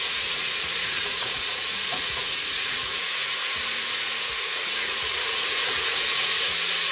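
Chopped peppers sizzling in hot coconut oil in the inner pot of a Crockpot Express on its sear/brown setting: a steady frying hiss, with a spatula stirring and scraping through them.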